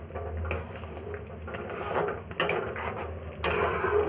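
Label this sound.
spatula stirring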